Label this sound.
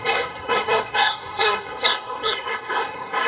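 car horn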